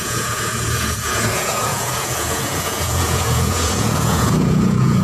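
Gas welding torch flame hissing steadily at the exhaust pipe under the car. The hiss stops about four seconds in, giving way to a low hum.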